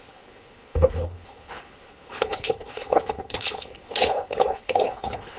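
Hands handling and fitting small parts on a plastic turbine housing: a dull thump about a second in, then a run of clicks, knocks and rattles.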